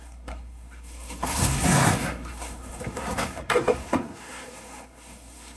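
Sheet metal scraping and rubbing as the furnace blower assembly is handled, with one longer scrape about a second in, then a few short knocks.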